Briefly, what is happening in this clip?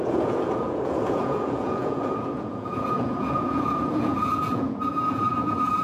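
Narrow-gauge train running along the track, heard from an open-air passenger car: a steady rolling rumble of wheels and rails.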